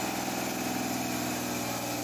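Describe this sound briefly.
Mercedes-Benz OM366 turbo-diesel straight-six running on an engine dynamometer, steady at high revs.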